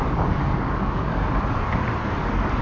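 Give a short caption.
Steady outdoor background noise with no distinct events, strongest low down.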